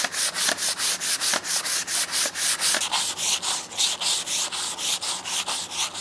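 Hand sanding of a wooden picture frame's edge, in quick even back-and-forth strokes of about four to five a second, smoothing off splinters; the strokes stop near the end.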